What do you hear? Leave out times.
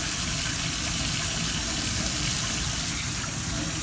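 Sink faucet running steadily while hands are washed under the stream.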